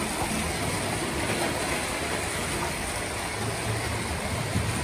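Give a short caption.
Rivarossi model locomotive's electric motor humming steadily, with its wheels and the coaches' wheels running on the track as it hauls the rake, the usual Rivarossi running noise.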